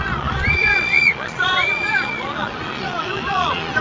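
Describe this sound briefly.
A group of children's voices shouting and cheering over one another, many short overlapping yells.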